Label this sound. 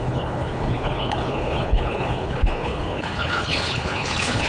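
plastic sheet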